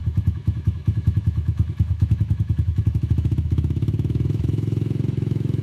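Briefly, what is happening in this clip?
Neptune 125 motorcycle running through an Akrapovic slip-on muffler, idling with a fast, even exhaust beat.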